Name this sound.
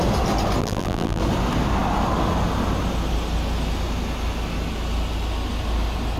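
sunroof motor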